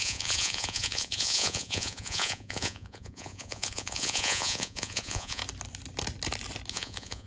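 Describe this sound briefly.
Metallic foil wrapper of a baseball card pack being torn open and crinkled by hand.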